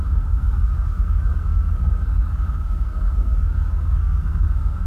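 Motorboat running at towing speed, heard from its stern: a steady low rumble with a faint steady whine above it.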